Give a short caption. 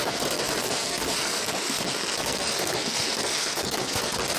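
Fireworks going off in quick succession, a dense mix of bangs and crackling.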